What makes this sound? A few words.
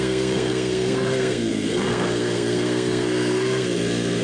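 dirt bike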